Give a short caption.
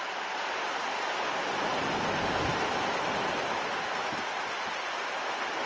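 Strong wind blowing across the microphone.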